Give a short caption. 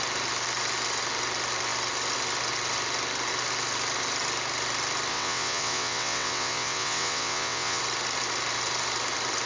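A steady, even hum with hiss, like a machine running, that does not change.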